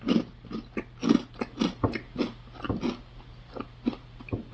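Cheez-It crackers being chewed, a run of faint crisp crunches about two or three a second, fading toward the end as the cracker breaks down.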